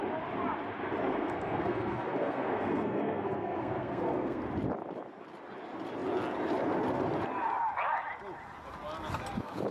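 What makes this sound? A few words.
jet aircraft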